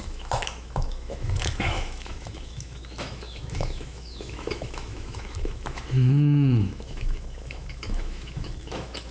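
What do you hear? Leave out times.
Close-miked chewing and biting of fries with bacon and cheese and breaded parmigiana, with irregular wet crunches and clicks, some of them fork and wooden spoon in foil trays.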